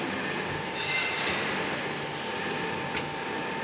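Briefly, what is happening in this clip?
Hydraulic NC press brake running.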